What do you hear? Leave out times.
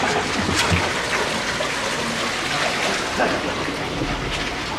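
Steady spattering and splashing noise of water and wet handling at a seafood stall, broken by a few loud knocks and clatters.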